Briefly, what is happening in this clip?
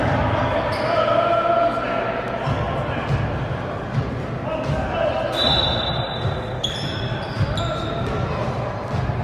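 A basketball bouncing on a hardwood gym floor, mixed with players' and spectators' shouts that echo around a large gym.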